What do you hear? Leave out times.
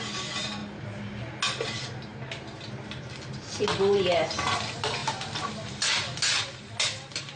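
Metal spatula scraping and tapping against a metal wok as diced onions are stirred in hot oil, over a low frying sizzle.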